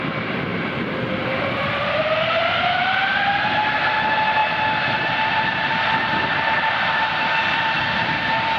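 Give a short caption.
Airbus A380's four turbofan engines spooling up to takeoff thrust.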